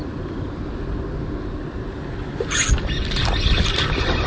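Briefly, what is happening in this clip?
Wind rumbling on the microphone.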